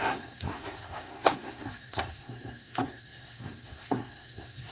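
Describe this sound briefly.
Plastic potato masher mashing canned red kidney beans in a glass bowl.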